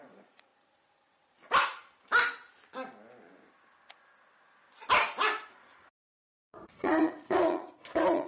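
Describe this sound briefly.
A dog barking repeatedly, with clean silence between barks.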